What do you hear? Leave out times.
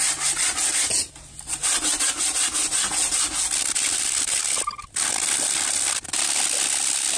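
Plywood speaker box being sanded by hand, a fast back-and-forth scratchy rubbing with a few short pauses between runs of strokes, smoothing the wood surface.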